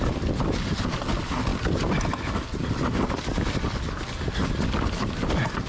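Santa Cruz Megatower full-suspension mountain bike riding fast down a rough dirt trail: tyres rolling over dirt and leaves, with a dense, continuous rattle of clicks and knocks as the bike goes over bumps.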